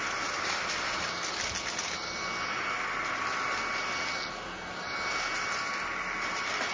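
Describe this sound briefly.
Aerus Veridian Endeavor Plus cordless stick vacuum switching on.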